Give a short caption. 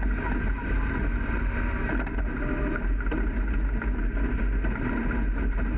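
Dirt-track race car's engine running steadily, heard from inside the cockpit as the car pulls off and rolls along behind other race cars.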